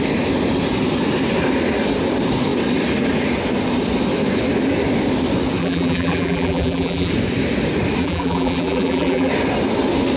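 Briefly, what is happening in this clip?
Covered freight wagons rolling past close by at steady speed. Their wheels give a continuous rumble with repeated clicks over the rail joints.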